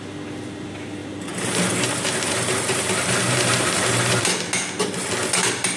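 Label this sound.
sewing machine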